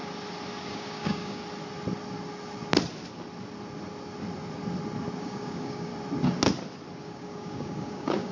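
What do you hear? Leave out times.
Aerial firework shells bursting overhead.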